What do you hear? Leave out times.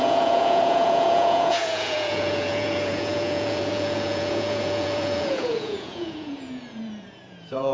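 2100-watt Electrolux UltraFlex canister vacuum cleaner motor running with a steady whine.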